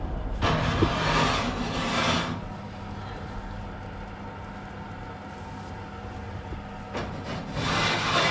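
Ceramic baking dishes handled with cloth oven mitts and slid onto the rack of an open kitchen oven: two spells of rustling and scraping, about half a second in and again near the end, over a steady low hum.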